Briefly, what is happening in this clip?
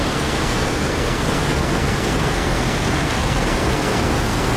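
Police cars passing on a wet road in a convoy: steady tyre hiss and traffic noise.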